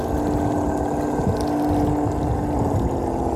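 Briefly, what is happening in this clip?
Traxxas TRX-4 RC crawler's electric motor and geared drivetrain whining steadily as it crawls through shallow surf.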